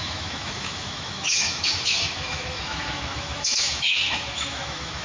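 Gray langurs giving short screeches: three in quick succession about a second in, a louder pair around three and a half seconds in, and a brief one near the end.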